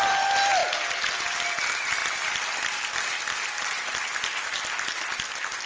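Audience applauding, with a few cheering voices in the first second. The clapping slowly thins and quietens.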